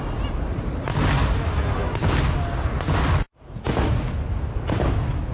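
Kerala festival fireworks (vedikettu) going off in a dense barrage: a continuous rumble of explosions with a sharp, loud bang about once a second. The sound drops out for a split second about halfway through, then the barrage carries on.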